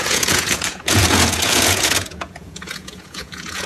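Rustling and clattering of grocery packaging being handled, in two bursts over the first two seconds, then quieter scuffling.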